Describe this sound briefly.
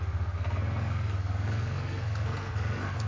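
CFMoto CForce 550 ATV's single-cylinder engine running while riding.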